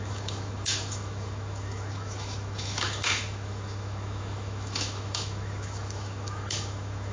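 A handful of short, sharp clicks and taps from felt-tip markers and their caps being handled on a table, the loudest about half a second in, about three seconds in, and near the end, over a steady low hum.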